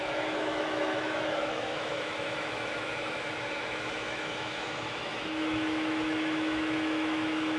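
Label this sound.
hair dryer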